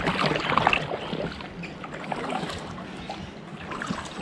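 Kayak paddle blades dipping and pulling through calm canal water: splashes and drips from the strokes, loudest in about the first second, then lighter trickling.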